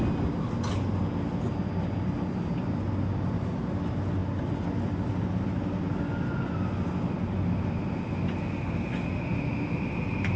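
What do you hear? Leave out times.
Interior sound of a Tokyu 3020 series train car at a station stop and pulling away.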